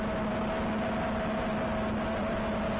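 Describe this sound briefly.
Eachine Wizard X220 racing quadcopter's brushless motors and propellers buzzing steadily in flight, the pitch wavering slightly with throttle.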